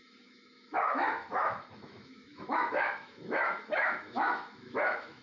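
A dog barking, about ten barks in quick succession starting about a second in, one to two a second.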